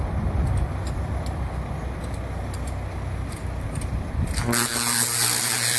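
Low rumble of the idling bucket truck, then about three-quarters of the way in an electric arc on the overhead power line starts suddenly: a loud, harsh buzz with crackling hiss that holds steady on to the end. The arc is a short circuit on the energized line.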